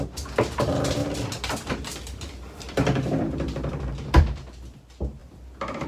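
A dog whining in short pitched bouts, with a single loud thump about two-thirds of the way through.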